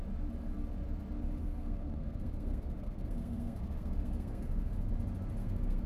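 City street traffic: a deep, steady rumble of vehicle engines running close by.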